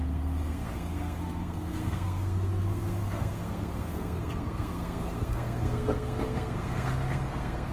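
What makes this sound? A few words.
electric train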